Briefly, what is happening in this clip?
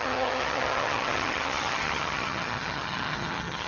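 Cars passing on the road, their noise swelling and fading, with wind gusting on the microphone for most of the stretch.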